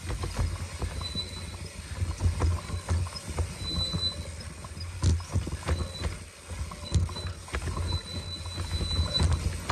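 Mountain bike descending a rough dirt trail: tyres crunching over dirt, roots and rocks, with constant knocks and rattles from the bike and bursts of wind rumble on the microphone. A faint high whine comes and goes.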